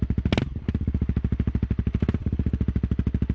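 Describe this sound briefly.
Honda CRF250L single-cylinder engine through an FMF aftermarket exhaust.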